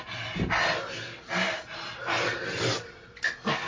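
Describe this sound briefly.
A man panting and gasping with his tongue out from the burn of hot peppers, while another man laughs.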